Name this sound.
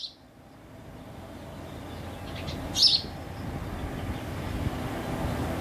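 bird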